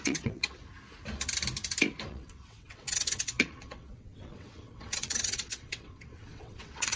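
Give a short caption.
Socket ratchet snugging up transmission oil pan bolts.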